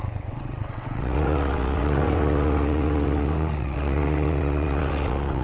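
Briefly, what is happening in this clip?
Suzuki GS150SE's single-cylinder four-stroke engine running under a rider on a rough dirt track, its revs rising and falling with the throttle.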